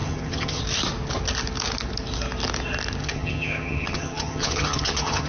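Small plastic zip-lock and foil-backed packets of nail charms crinkling and rustling as they are handled and opened, with a run of quick clicks and taps. The loudest is one sharp click about a third of half a second in.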